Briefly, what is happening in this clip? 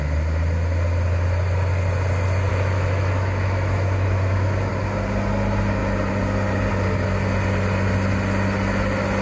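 Komatsu D53P bulldozer's diesel engine running steadily and loudly.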